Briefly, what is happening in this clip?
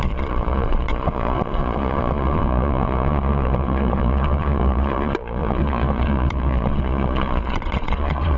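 Wind rushing over the microphone of a handlebar-mounted camera on a moving bicycle, a steady rumbling noise mixed with street traffic, with frequent small knocks and rattles from the road surface.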